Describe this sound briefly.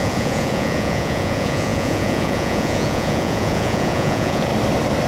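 Heavy machinery at a railroad track construction site running with a steady rumble that slowly grows louder.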